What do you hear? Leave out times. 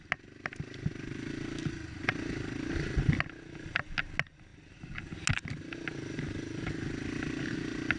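Dirt bike engine running under way on a rough trail.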